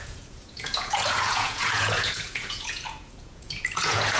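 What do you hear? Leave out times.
Water poured from above over a small doll, splashing on its head and onto a concrete step, in several uneven spells.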